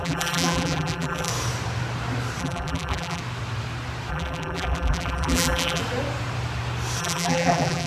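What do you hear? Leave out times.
A weightlifter breathes out forcefully and strains with short grunts while pressing a barbell on a bench, about four bursts spread over the stretch, over a steady low hum.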